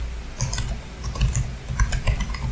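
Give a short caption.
Typing on a computer keyboard: irregular keystrokes, scattered singly and in short quick runs.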